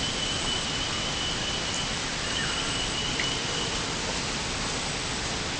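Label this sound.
insects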